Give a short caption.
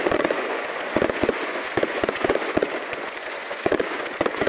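Fireworks display: a dense run of crackling effects and sharp bangs.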